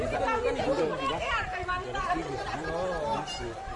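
People's voices talking and chattering.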